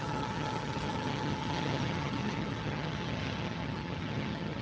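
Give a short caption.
Union Pacific manifest freight train rolling past, its tank cars, coil cars and boxcars clattering over the rail joints with a steady rumble.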